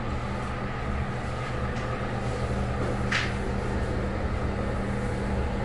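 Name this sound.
exhaust fan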